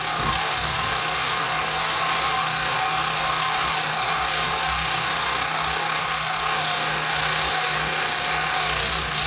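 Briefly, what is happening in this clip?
Small gasoline engine of a 25-ton log splitter running steadily, driving the hydraulic pump.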